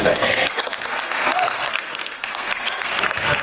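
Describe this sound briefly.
Basketball dribbled on a hardwood gym floor, bouncing again and again, under the voices of players and spectators echoing in the gym.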